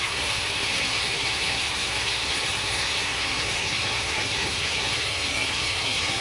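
Diesel-engine-driven band sawmill running steadily: the engine beats fast and evenly underneath while the band-saw blade rips a plank of wadang wood.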